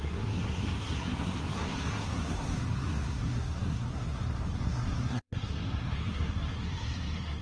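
Diesel engines of a tractor pulling a grain cart and a New Holland CR combine harvesting soybeans, making a steady low drone with a noisy mechanical rush over it. The sound cuts out completely for a split second about two-thirds of the way in.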